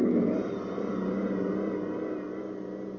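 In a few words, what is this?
rocket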